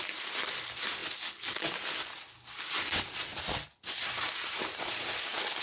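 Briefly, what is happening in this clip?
Parcel wrapping crinkling and tearing as it is opened by hand, in irregular bursts.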